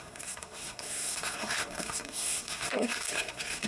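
Manila folder card stock being slid and shifted against itself and the tabletop as its edges are lined up, giving a run of papery rustles and scrapes.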